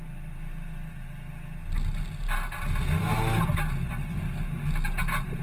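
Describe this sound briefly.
Hot hatch race car's engine heard from inside its stripped, roll-caged cabin.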